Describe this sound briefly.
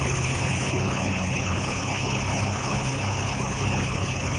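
Diesel engine of farm machinery running at a steady speed.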